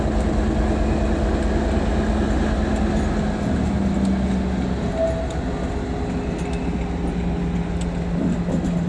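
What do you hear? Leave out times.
A train's steady engine drone at the station.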